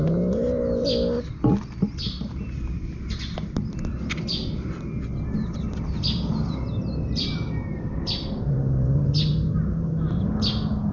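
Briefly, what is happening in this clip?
Stray cat caterwauling at another cat in a standoff: two long yowls that start high, slide down and waver into a low moan.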